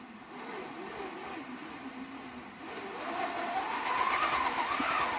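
Homemade rainmaker machine built from an old Ediphone being cranked, giving a steady rain-like hiss that swells gradually. In the second half a wavering tone rises and falls twice over the hiss.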